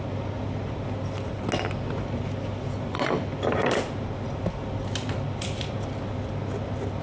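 A pumpkin-carving knife working through the pumpkin's rind in a few short, sharp scrapes and clicks, the loudest about two, three and four seconds in, over a steady low hum.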